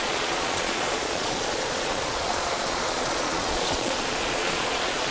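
Steady, even rush of running water flowing through the fish vats of a recirculating aquaculture system.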